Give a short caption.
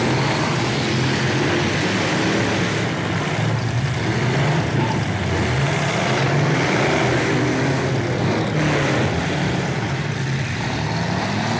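Several demolition-derby pickup trucks' engines revving hard at once, rising and falling in pitch, with occasional thuds of trucks ramming each other.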